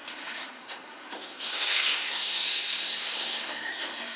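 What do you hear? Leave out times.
Roslagsbanan commuter train doors closing.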